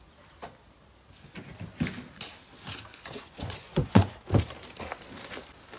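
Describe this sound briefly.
Footsteps on a dirt path and the hollow knocks and thumps of plastic garbage bins being picked up and handled.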